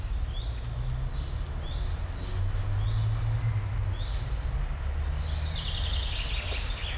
all the mornings of the ... - jul 7 2013 sunday 08:53
Maribor, Slovenia, 7 July 2013